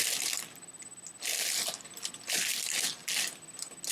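Deflated foil balloons crinkling as they are handled and squeezed, in a few short bursts.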